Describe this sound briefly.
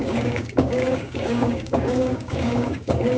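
Consul CWE13AB 13 kg top-load washing machine agitating a soaked queen-size duvet on its duvet cycle.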